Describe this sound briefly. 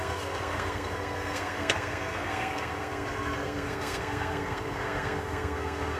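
A Carroll-Jamieson 16" x 60" engine lathe running steadily, its headstock gearing giving a steady hum and whine.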